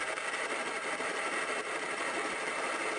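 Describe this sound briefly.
Small metal lathe running under load, its cutting tool rough-turning a rusty metal bar into a stepped shaft: a steady, dense cutting noise over the drive.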